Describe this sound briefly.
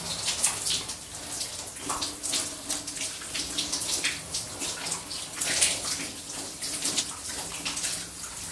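Shower running: water spraying and splashing unevenly, with many small irregular splashes.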